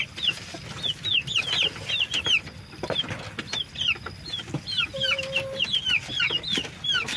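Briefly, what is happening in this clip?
Chickens clucking.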